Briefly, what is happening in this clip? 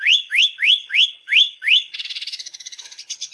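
Sooty-headed bulbul singing vigorously: fast runs of rising whistled notes mixed with chattering stretches, in phrases broken by short pauses.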